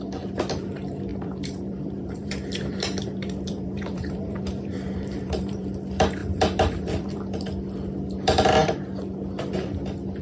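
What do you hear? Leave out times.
Mukbang eating sounds of a person chewing pounded yam and black soup.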